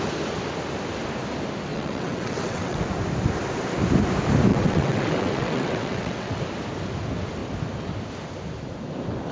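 Small sea waves breaking and washing up a sandy beach, swelling louder around the middle and easing off near the end, with wind buffeting the microphone.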